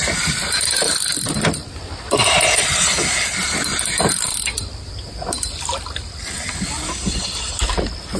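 Fishing reel being cranked, a fast run of ticking in two spells of about two seconds each, as a small fish is reeled in. After that only a few scattered clicks.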